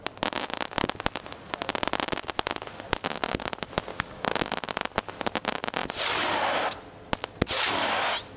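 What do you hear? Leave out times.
Epic Fireworks Mad Moth 25-shot firework cake firing.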